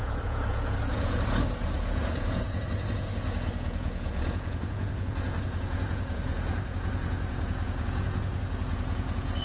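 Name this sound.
truck engine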